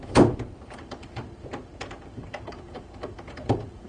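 Irregular light clicks and knocks, with a sharp, louder knock about half a second in and another near the end.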